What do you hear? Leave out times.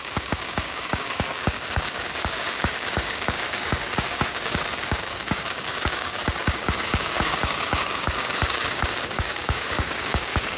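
Fireworks barrage fired from directly overhead.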